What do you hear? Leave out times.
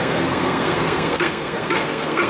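Building-site hammering.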